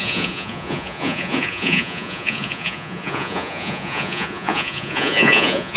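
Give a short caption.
Hot water poured from a plastic jug onto a pig's hide to scald it, trickling and splashing.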